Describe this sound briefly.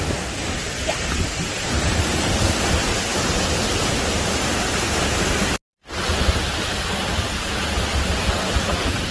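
Steady rush of a creek waterfall cascading over rocks.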